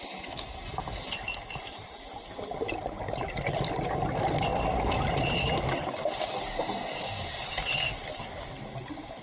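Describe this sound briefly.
Scuba diver breathing through a regulator underwater.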